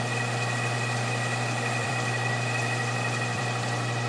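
Metal lathe running steadily while a cutting tool slowly faces the muzzle end of a rifle barrel, peeling off curly steel chips. It gives a constant low hum with a thin, high, steady whine above it.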